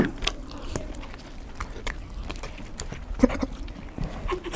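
People chewing and biting into puris: scattered small wet clicks and smacks of eating. There is a brief vocal sound at the very start.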